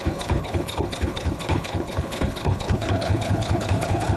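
Electric sewing machine stitching a seam at a steady pace, about five needle strokes a second, stopping near the end.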